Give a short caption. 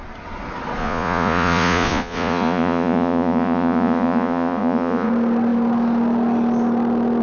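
Nissan GT-R racing past at very high speed.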